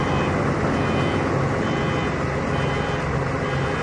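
Flatbed tow truck's engine running steadily while its hydraulics slide the tilted bed back.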